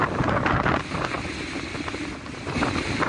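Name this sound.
wind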